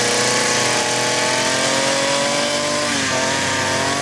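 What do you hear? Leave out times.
Stihl FS 56 RC two-stroke gas string trimmer running at high throttle while cutting grass. Its engine pitch repeatedly sags and climbs again as the throttle is eased and squeezed.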